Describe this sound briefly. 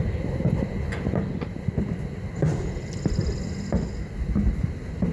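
Footsteps climbing a steel fire tower's stairs with wooden treads.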